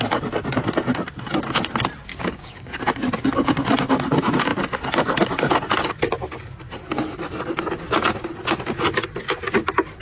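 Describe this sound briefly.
Thin clear plastic jar crinkling and crackling as it is cut open with a knife and bent by hand.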